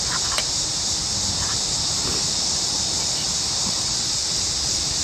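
Steady high-pitched chorus of insects, with a few faint light clicks.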